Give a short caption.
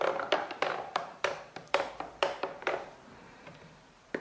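Light taps, clicks and knocks of objects being handled on a kitchen counter.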